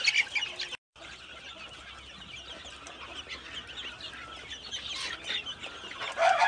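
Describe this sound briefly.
Flock of young Fayoumi chickens clucking and cheeping throughout.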